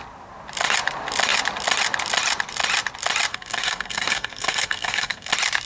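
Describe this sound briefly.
Tokyo Marui PC356 electric blowback airsoft pistol firing on semi-auto from non-rechargeable batteries. One shot.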